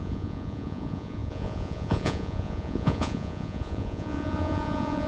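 DEMU (diesel multiple-unit) train rolling slowly with a steady low rumble, and two sharp clicks about a second apart as its wheels cross rail joints. Near the end a train horn sounds one long steady note.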